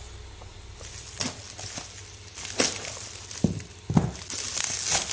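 Bubble wrap being pulled off a cardboard box: scattered crackles and a couple of dull knocks as the box is handled, then a longer stretch of crinkling near the end.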